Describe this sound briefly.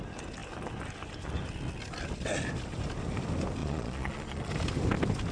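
Focus Jam2 electric mountain bike rolling fast down a leaf-covered dirt trail: steady rumble of the knobby tyres on the ground and rattle of the bike, with wind buffeting the microphone. A few sharp knocks as it hits bumps.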